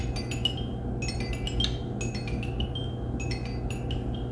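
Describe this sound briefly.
Toy xylophone tapped lightly with a ball-headed mallet: a string of soft, quick ringing notes in small runs of two or three, with short pauses between them.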